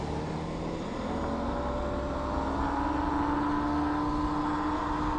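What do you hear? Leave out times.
A vehicle's motor speeding up.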